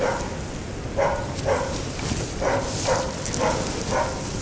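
A Laika hunting dog barking in a run of short, separate barks, about seven of them, half a second to a second apart. It is bay barking on a moose, holding it so the hunters can close in.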